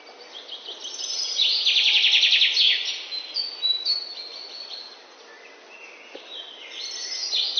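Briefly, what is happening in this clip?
Songbird singing.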